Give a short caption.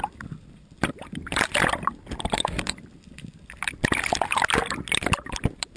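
Water sloshing and gurgling around a GoPro HD Hero2 in its waterproof housing just below the sea surface, muffled through the housing.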